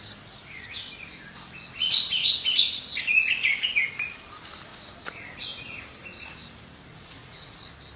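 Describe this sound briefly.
Orange-headed thrush singing.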